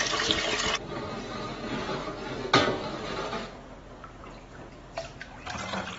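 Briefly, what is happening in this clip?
A spoon stirring fermented rice mash for makgeolli in a glass jar, with wet scraping clicks.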